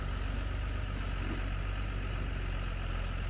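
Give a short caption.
Tractor and pickup engines running steadily under load as the stuck service truck is towed out on a chain.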